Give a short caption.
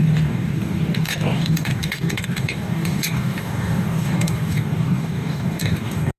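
Small steel jack parts clinking and tapping as they are handled and fitted onto a hydraulic bottle jack's pump-lever bracket.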